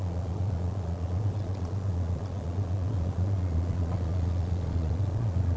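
GE diesel freight locomotives approaching from a distance, a steady low engine rumble that grows gradually louder.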